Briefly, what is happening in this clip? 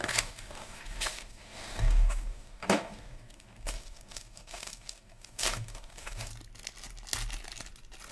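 Silver foil wrapper of a 2021-22 Upper Deck SP Game Used hockey card pack being torn open and crinkled by hand, with irregular crackles and rustles.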